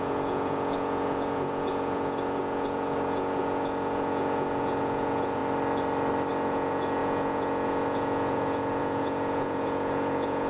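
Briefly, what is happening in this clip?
Tangye vertical steam engine running on compressed air.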